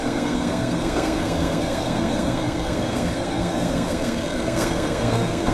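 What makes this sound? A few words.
hum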